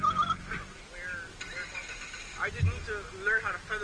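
Voices shouting at a distance, with a motor running that stops within the first half second and a single thump about three seconds in.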